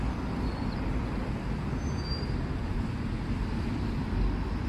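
Steady road traffic noise from passing cars, a low rumble under an even hiss, with a few faint short high tones.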